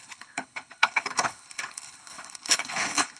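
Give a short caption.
Cardboard and a Sizzix birdhouse die being run through a die-cutting machine.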